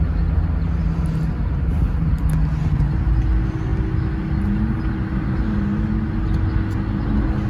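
Steady low rumble inside a parked car's cabin with a faint even hum, as of the car idling; it cuts off suddenly near the end.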